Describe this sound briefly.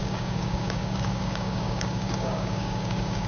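Rabbit chewing a crunchy treat: scattered crisp crunching clicks over a steady low hum.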